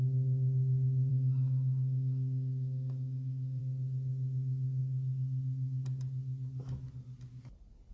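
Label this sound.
drone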